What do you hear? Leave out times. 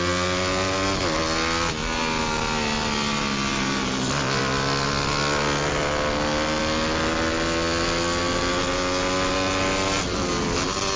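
Motorcycle engine heard from on board during a hard lap of a circuit. The revs climb in each gear and drop sharply at each gear change, again and again, with a few longer falls where the rider backs off for corners.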